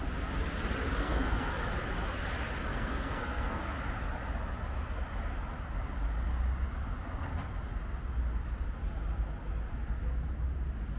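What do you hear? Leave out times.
Roadside traffic ambience: a steady low rumble.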